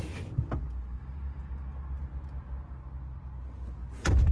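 Low, steady rumble of an idling vehicle engine. There is a short rustle at the start, a click just under a second in, and a loud thump near the end.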